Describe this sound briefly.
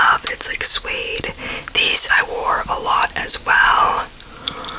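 Soft, close-miked whispering in short phrases, with short clicks and taps between them.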